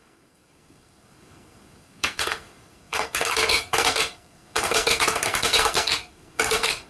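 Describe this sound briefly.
IBM Model M keyboard's buckling-spring keys clacking under fast typing, in bursts of rapid clicks with short pauses between.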